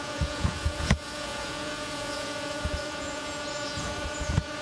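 DJI Mavic Air drone on Master Airscrew low-noise propellers hovering about 20 m overhead: a steady propeller whine made of several even tones. A few low thumps come about half a second to a second in and again around four and a half seconds.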